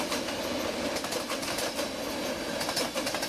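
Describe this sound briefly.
Passenger train hauled by an LDE2100 diesel-electric locomotive rolling past, its coaches' wheels clattering over the rail joints.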